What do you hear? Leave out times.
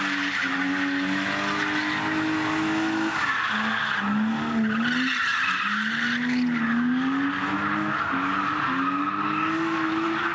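BMW E30's 2.7-litre straight-six held at high revs during burnouts and drifts, the revs rising and falling over and over while the spinning rear tyres squeal.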